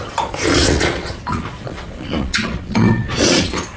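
Eating sounds at a meal: wet, noisy slurping and chewing of bean sprout and egg soup and food, in irregular bursts, with a few light clicks of chopsticks and spoons.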